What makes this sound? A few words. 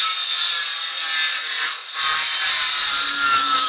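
circular saw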